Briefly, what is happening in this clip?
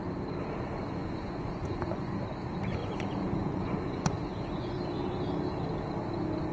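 Outdoor ambience: a steady high insect drone over a low background hiss.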